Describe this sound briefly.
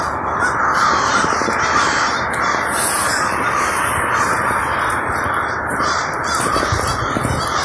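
A large roost of crows cawing all at once: many overlapping caws merge into a steady, unbroken din.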